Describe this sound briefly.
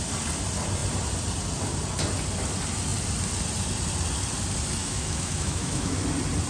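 Steaks sizzling on a gas grill: a steady hiss with a few faint pops scattered through.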